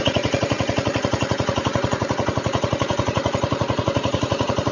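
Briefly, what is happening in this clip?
An irrigation pump's engine running steadily at an even speed, with a fast regular beat and a steady hum over it.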